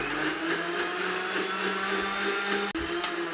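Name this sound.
blender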